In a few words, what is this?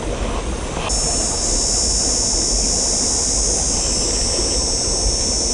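insect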